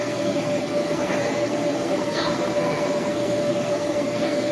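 Steady whooshing drone with a constant hum from the electric air blowers that keep the inflatable slides and bounce houses inflated. A few faint children's calls come through it, about a second and two and a half seconds in.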